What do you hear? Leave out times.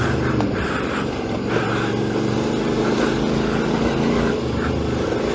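Royal Enfield motorcycle engine running at a steady pace while riding a dirt trail, with a constant rushing noise over it.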